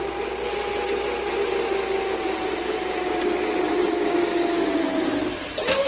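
Jet airliner engine whine: a steady hiss with two whining tones that sink slowly in pitch, breaking off near the end.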